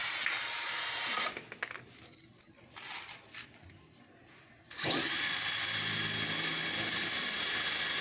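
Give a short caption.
Cordless drills running in bursts on sheet metal.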